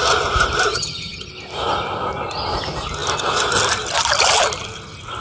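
Water splashing and sloshing in two faint spells, with a short lull in between, as a hooked largemouth bass thrashes at the surface beside a kayak.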